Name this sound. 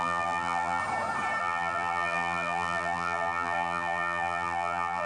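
siren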